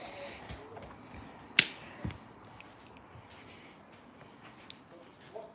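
A single sharp knock about two seconds in, followed half a second later by a softer thud, over a faint background.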